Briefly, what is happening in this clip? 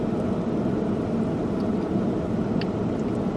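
Steady hum of a car's running engine, heard from inside the cabin.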